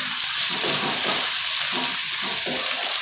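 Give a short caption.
Chopped onions, tomatoes and green chillies sizzling in mustard oil in a metal kadai, stirred and scraped with a wooden spatula. The sizzle is steady.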